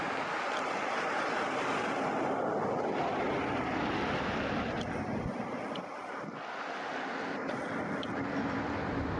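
A vehicle passing by: a rushing noise that builds to its loudest about two to three seconds in, then fades back to a steady background rush.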